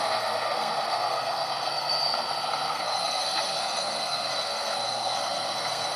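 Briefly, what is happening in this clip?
Sound-equipped HO scale model diesel locomotive under way: its sound decoder plays a diesel engine running steadily through the small onboard speaker. The sound is thin, with little deep bass and a faint high whine.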